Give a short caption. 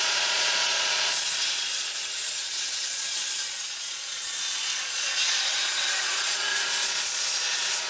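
Woodworking spindle moulder running steadily while it cuts a wooden workpiece on a pneumatically fed, automated table.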